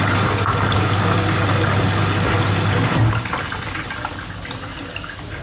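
Bosch WAT28370GB washing machine on its final rinse: water sloshing in the turning drum over a steady low motor hum. Just after two and a half seconds in, the hum stops with a short falling tone and the sound drops to much quieter.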